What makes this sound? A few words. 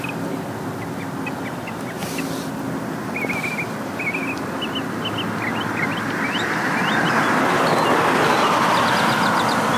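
animal call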